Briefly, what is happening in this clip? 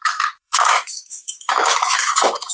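Crinkling and rustling of thin plastic and paper packaging as accessories are lifted out of a smartphone's cardboard box, in a run of short, irregular crackles.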